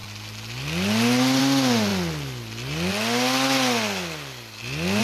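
Small electric motor driving a propeller, its hum and the whoosh of the blades speeding up about half a second in, then falling and rising in pitch about every two seconds.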